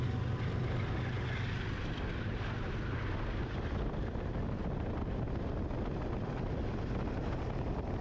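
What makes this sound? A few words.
train horn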